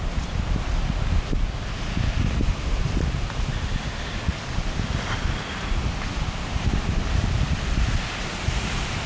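Wind buffeting the microphone outdoors: an uneven, gusty low rumble with a steady hiss above it and a few soft knocks.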